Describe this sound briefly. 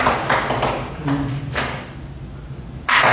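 Table tennis ball clicking back and forth between rubber paddles and a wooden table.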